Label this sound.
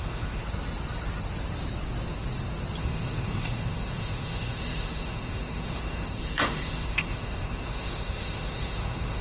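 cricket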